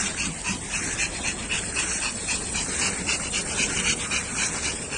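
Pomeranian dogs panting in quick, even puffs, about four or five a second.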